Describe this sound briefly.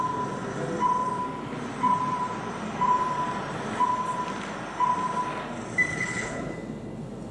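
Vintage film countdown leader played over a hall's loudspeakers: a crackling, rattling old-projector clatter.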